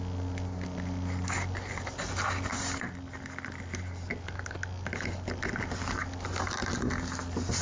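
Plastic action figure being worked onto its plastic display base by hand: scattered small clicks, scrapes and rubbing, busiest about two seconds in and again near the end. A steady low hum runs underneath.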